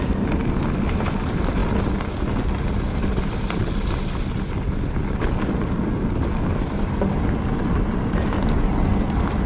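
E-bike riding noise: a steady rush of wind on the action-camera microphone and tyre rumble, with scattered small clicks and ticks.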